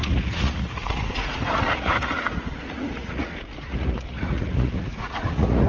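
Vitus Sommet mountain bike riding a rough downhill trail: wind buffeting the microphone over a steady rumble of tyres and a frame rattling, with scattered short clicks and knocks from the bike over bumps.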